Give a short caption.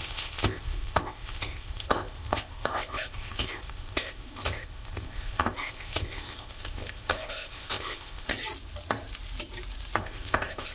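Chopped onion and garlic sizzling in hot oil in a metal wok while a metal spatula is stirred through them, scraping and clicking against the pan; this is the sauté of the aromatics for chicken adobo.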